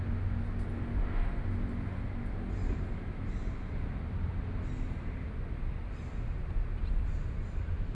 XingAn Park, Taipei - in the Park
in the Park, Traffic Sound, Motorcycle Sound, Pedestrians on the road, Birds singing, Binaural recordings, Zoom H4n+ Soundman OKM II
Taipei City, Taiwan